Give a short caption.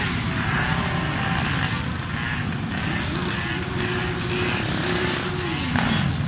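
A pack of motorcycles riding slowly together, engines running with revs rising and falling, heard from the saddle of one bike in the group.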